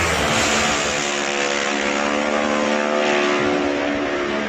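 A racing motorcycle passing flat out: its engine note drops in pitch as it goes by, then holds steady at full throttle as it heads away down the course. There is a second swell about three seconds in.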